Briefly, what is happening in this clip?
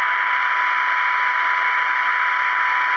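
Transistor radio speaker of a 1967 Zenith Royal 51 playing a steady test tone over hiss, the modulated 455 kHz signal from a signal generator fed in for AM IF alignment.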